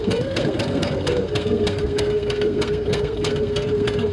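Sewing machine stitching a seam through quilt fabric: a steady motor hum with the needle ticking regularly, about three strokes a second. The motor speeds up briefly about half a second in.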